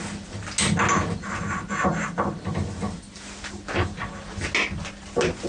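Irregular metal clicks and knocks with the rustle of a padded jacket as a workpiece is mounted in a stopped lathe's three-jaw chuck; the sharpest knocks come about a second in and near five seconds. A faint steady hum runs underneath.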